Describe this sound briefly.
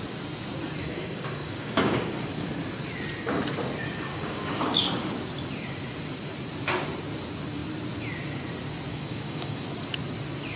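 Steady high-pitched drone of insects.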